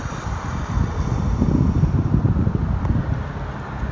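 Wind buffeting the microphone: a gusty low rumble with a faint hiss above it.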